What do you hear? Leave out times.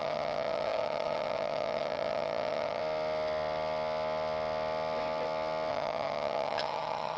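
Small electric air compressor running continuously with a loud, steady whine, pumping air through a coiled hose into a homemade pneumatic spud gun's air chamber.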